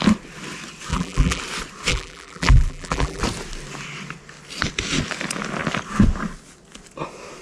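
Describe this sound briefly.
Dry pine needles, twigs and forest duff crunching and crackling as a wooden-handled digging stick rakes through them and feet step over the branches. The snaps come irregularly.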